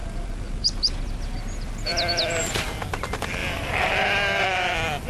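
Sheep bleating: several drawn-out, wavering calls, the longest and loudest about four seconds in. A few brief high peeps of ducklings cut in about a second and two seconds in.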